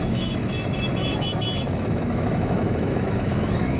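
Scooters and motorcycles riding past in a procession, their engines running together in a steady mass. About half a second in, a quick string of about six short high beeps sounds over them.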